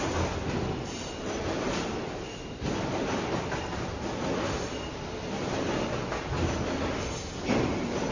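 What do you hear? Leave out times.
Loud sheet-metal factory din: continuous machine noise with frequent metallic clanks and knocks as thin sheet parts are handled and bent on a servo-electric press brake.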